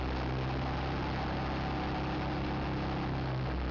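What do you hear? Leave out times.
Suzuki V-Strom's V-twin engine running at road speed, its note shifting up and down a few times, heard from the moving motorcycle with heavy wind noise on the microphone.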